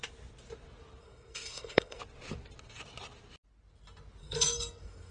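Handling noises from work on copper pipe fittings: scattered light ticks, one sharp click about two seconds in, and a short scraping rustle near the end.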